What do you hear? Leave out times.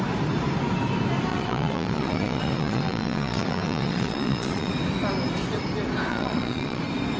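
Korail 311000-series electric commuter train running into a station platform and slowing, a dense steady rumble of wheels and running gear that eases gradually.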